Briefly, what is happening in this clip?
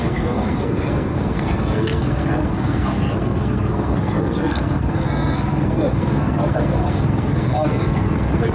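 A steady low drone, like an engine running at a distance, with faint voices talking.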